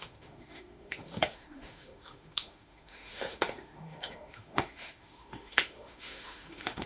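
Chewing cooked chicken leg meat: irregular sharp clicks and smacks of the mouth eating, with fingers picking meat off the bone on the plate.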